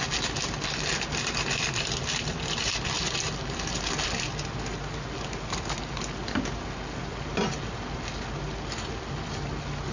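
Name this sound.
frying pork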